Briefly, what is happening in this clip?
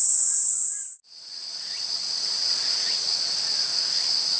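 Steady high-pitched chorus of summer insects.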